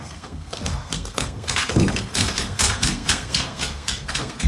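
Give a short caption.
A Staffy's claws clicking rapidly on a hardwood floor as it runs about.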